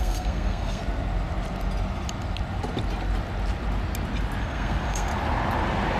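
Road traffic running steadily, with a passing vehicle swelling louder about five and a half seconds in. A few light clicks sound near the start.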